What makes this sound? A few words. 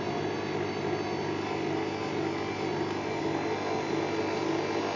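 stand mixer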